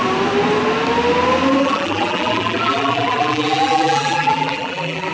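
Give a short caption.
Alstom X'Trapolis 100 electric multiple unit pulling away from the platform, its traction motors giving a whine that rises steadily in pitch as it picks up speed.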